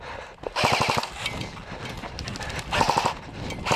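Airsoft guns firing several short full-auto bursts, each a fast, even rattle of shots. The strongest burst comes about a second in and the others follow every second or so.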